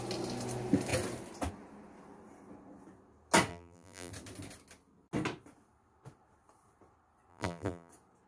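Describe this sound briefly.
Handling noises on a motorcycle.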